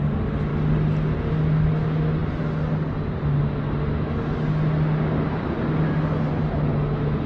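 Steady motor-vehicle noise: a low engine hum that drops out briefly now and then, over even road or traffic rumble.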